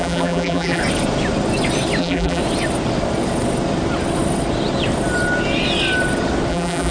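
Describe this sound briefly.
Bush ambience: insects chirping in a steady, high-pitched pulsing rhythm.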